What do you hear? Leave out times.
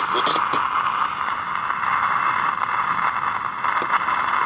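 Signal tracer's speaker giving out a steady static hiss as its probe is held on a transistor radio's circuit board.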